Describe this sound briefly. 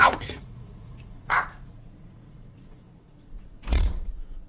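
Clatter and cardboard rustle of a can being pulled out of a torn cardboard Coca-Cola fridge pack.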